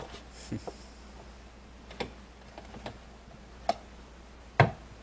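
Scattered sharp clicks and knocks at irregular intervals, about seven in all, the loudest near the end, over a faint steady low hum.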